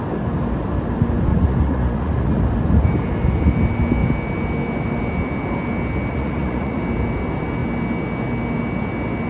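Kyushu Shinkansen high-speed train running, a steady loud rushing rumble with a thin high whine that comes in about two and a half seconds in.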